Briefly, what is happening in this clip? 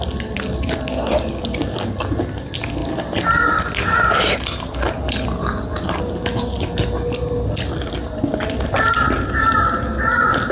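Close-miked eating sounds from a person eating rice and mutton curry by hand, with chewing and many short sharp clicks throughout.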